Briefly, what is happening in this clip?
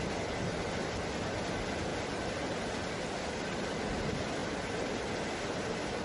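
Heavy rain falling steadily on rainforest foliage, a dense even hiss.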